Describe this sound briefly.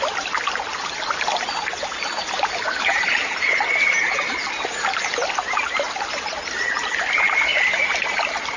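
Steady trickling, crackling background of running water.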